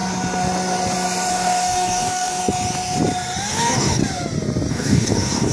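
The 120 mm electric ducted fan of a Mirage 2000 model jet whining steadily as it taxis. Its pitch rises and falls twice in the second half as the throttle is opened and eased.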